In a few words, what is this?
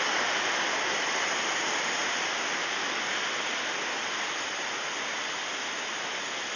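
waterfall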